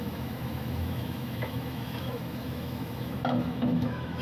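A glass pan lid is set down on a metal pan of simmering syrup, clinking twice in quick succession about three and a half seconds in, over a steady low hum.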